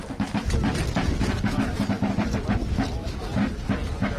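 A column of soldiers marching off: many footfalls making a dense, uneven run of clicks and thuds.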